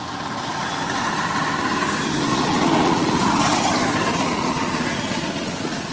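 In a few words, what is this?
vehicle engine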